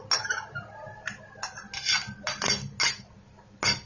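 Metal spoon scraping and clinking against glass dishes as grated carrot is scraped off a glass saucer into a glass bowl: an irregular run of sharp clicks and short scrapes.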